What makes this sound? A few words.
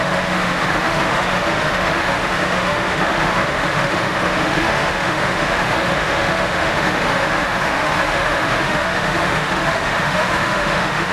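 fire truck engine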